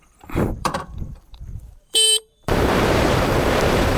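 A brief vehicle horn toot, then from about two and a half seconds in, an abrupt switch to loud, steady wind rush on the microphone of a moving motorcycle.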